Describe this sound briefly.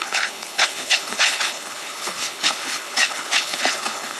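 Bread dough being handled and pressed on a wooden cutting board.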